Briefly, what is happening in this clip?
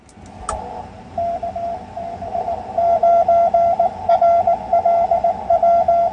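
Morse code on 40 metres.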